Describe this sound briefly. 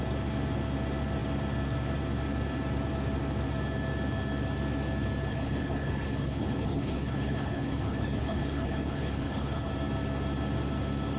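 Helicopter in flight heard from inside the cabin: a loud, steady drone of engine and rotor with several steady whining tones above it.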